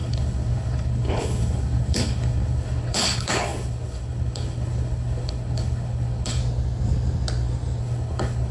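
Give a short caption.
Sharp clicks and snaps, about eight scattered through.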